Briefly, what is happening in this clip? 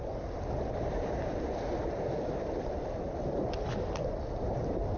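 Strong wind buffeting the microphone as a steady low rumble, over sea waves washing against the rocks below.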